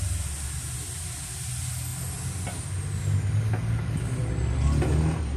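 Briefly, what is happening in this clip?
A steady low rumble with hiss over it.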